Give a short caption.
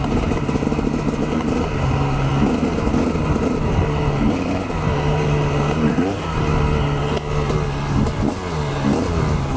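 A KTM 250SX two-stroke dirt bike engine under way.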